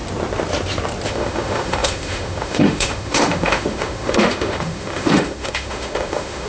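A handful of sharp knocks and clunks, about five, clustered in the middle: a mobile patient hoist being handled and wheeled.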